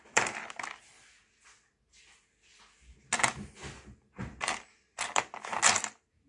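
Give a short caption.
Rough opal stones clicking and scraping against each other in a tray as pieces are picked up and handled. The sound comes in four short clusters.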